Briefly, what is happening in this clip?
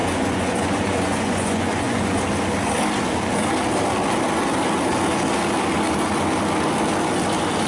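A 1968 Camaro drag car's engine running at a steady, loud idle, with no revving or launch.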